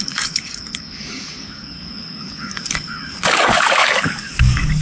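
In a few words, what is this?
electric motor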